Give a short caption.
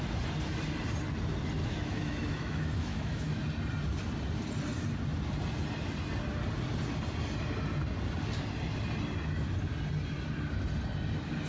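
Florida East Coast Railway intermodal freight train of double-stack container cars and trailer flatcars rolling past: a steady rumble of steel wheels on rail, with wheel clacks now and then.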